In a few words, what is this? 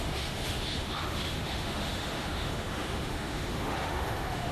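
birds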